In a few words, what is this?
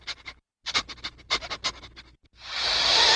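duck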